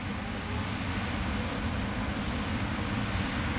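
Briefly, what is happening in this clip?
Airbus A350-900's Rolls-Royce Trent XWB jet engines running as the airliner moves along the runway.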